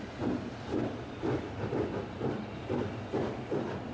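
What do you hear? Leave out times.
Steam locomotive pulling away: a hiss of steam.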